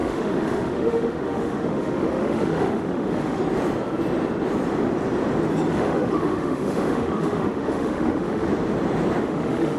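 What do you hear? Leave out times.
R142A subway train running past the platform and off into the tunnel: a steady rumble of the cars with wheels clacking over rail joints and a few brief wheel squeals.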